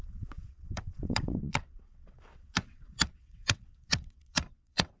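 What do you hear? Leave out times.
A steel hammer drives nails into rough wooden planks to build a door.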